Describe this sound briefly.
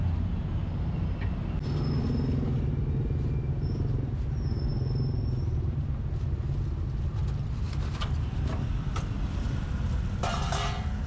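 Steady low rumble of street traffic.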